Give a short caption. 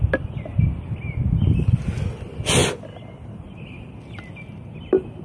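Handling of a small plastic bottle.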